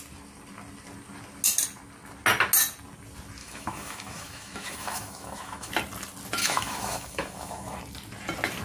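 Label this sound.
pan and spoon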